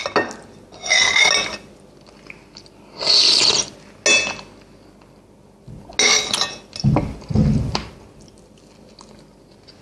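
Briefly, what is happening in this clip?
Close-up eating sounds: a man chewing chicken and potatoes in broth, in separate short mouthfuls with pauses, and cutlery clinking against a bowl.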